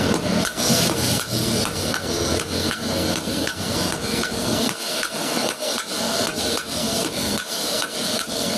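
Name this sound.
hammer on anvil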